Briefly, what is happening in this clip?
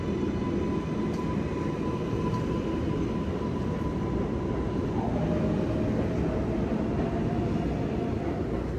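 New York City Subway 4 train running, heard from inside the car: a steady rumble of wheels on rail.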